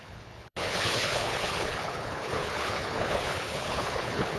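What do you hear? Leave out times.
Storm-driven lake waves surging and breaking against a stone shore wall, with strong wind and wind buffeting on the microphone.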